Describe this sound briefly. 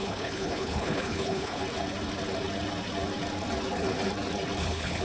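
Bench drill press running steadily, its motor humming as a fine bit drills stitching holes through a leather sheath face.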